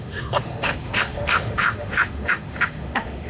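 Stifled laughter held in behind a hand: an even run of short, sharp bursts, about three a second.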